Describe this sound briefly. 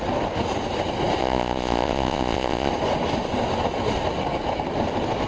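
Freightliner Class 66 diesel locomotive running with a steady low engine drone as it approaches and passes.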